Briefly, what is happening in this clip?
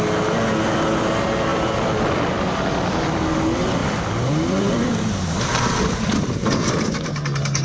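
Jet jon boat's jet ski engine running loud.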